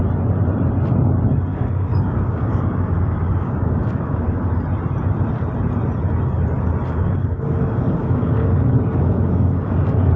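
Steady road and engine noise heard from inside a moving car's cabin at highway speed: a low, even rumble of tyres and engine.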